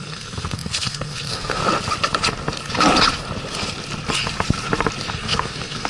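Knocks, scuffs and rustling as a person climbs into an inflatable PVC boat at the water's edge, with a louder scrape about three seconds in. A faint steady hum runs underneath.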